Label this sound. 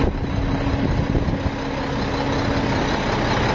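engine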